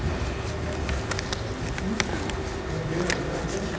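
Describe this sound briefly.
Disposable gloves being pulled on and worked onto the hands: faint rubbing and stretching with a few sharp snaps, over a low steady hum.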